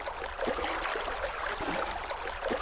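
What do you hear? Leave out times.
River water running and splashing, with small splashes from arrowroot tubers being washed in it by hand.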